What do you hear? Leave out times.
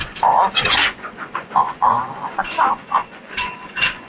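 A pony nosing into a glass box and eating from it: a string of short animal noises and sharp clicks.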